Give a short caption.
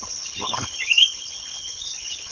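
Steady high-pitched drone of insects such as crickets.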